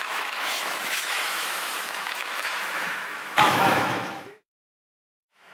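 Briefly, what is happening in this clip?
Hockey skates scraping and carving on rink ice.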